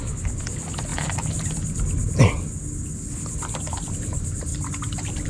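Steady high-pitched insect buzzing over a low rumble of wind, with light scattered ticks and rustles of a rope line being pulled in hand over hand. About two seconds in, a short grunt from a man, falling in pitch.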